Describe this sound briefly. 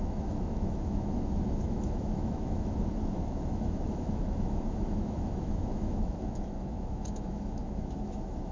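Car driving slowly on city streets: steady low engine and tyre rumble.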